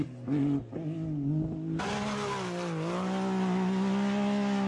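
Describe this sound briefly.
Engine of a side-by-side (SSV) rally buggy running hard across desert sand, its note mostly holding steady but dipping and rising in places. The sound changes abruptly several times as the shots change.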